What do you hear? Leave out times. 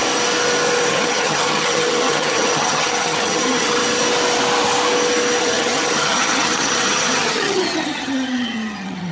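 A Kärcher WD1 wet-and-dry vacuum cleaner running steadily with a high whine.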